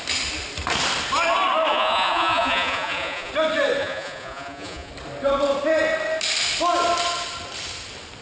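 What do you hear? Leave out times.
Sword-and-buckler fencing: a few sharp knocks and clashes of swords and bucklers, spread through the bout, under the voices of people around a large, echoing sports hall.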